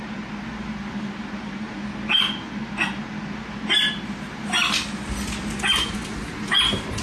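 Short dog barks, about six single barks spaced roughly a second apart, from recorded dogs rather than live ones.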